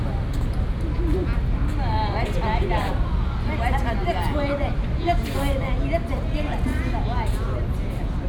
in the Park, A group of old people chatting